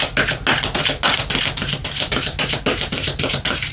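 A deck of tarot cards being shuffled hand to hand, giving a quick, uneven run of light papery clicks. Near the end there is one louder snap as a card jumps out of the deck.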